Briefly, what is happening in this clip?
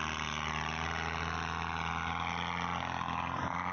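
Belarus 510 tractor's diesel engine labouring under load as it pulls a fully loaded sugarcane trolley, its note rising and falling.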